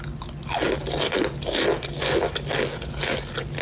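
Raw cornstarch chunk being bitten and chewed close to the microphone: a run of crunches, about two to three a second, starting just under a second in.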